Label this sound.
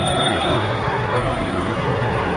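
bell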